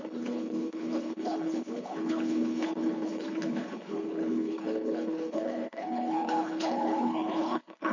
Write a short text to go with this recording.
Second part of my time in the market